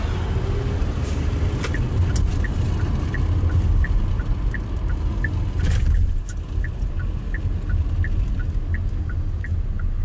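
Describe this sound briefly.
Inside a car's cabin while driving: a steady low rumble of engine and road noise.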